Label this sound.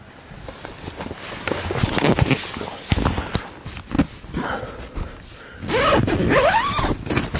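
tent zipper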